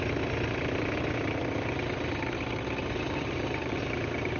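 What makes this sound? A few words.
tractor engine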